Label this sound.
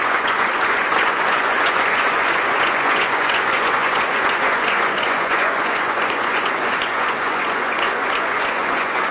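applause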